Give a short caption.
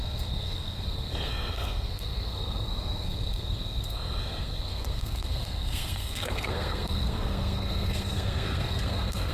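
Insects droning steadily at one high pitch over a low rumble of water and wind.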